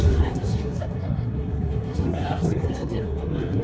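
Steady low rumble of a car driving through a road tunnel, heard from inside the car, with a voice talking over it in the second half.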